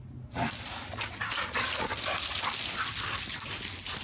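Two dogs playing rough on pea gravel, their paws scrabbling and crunching the stones as they tussle and then run off.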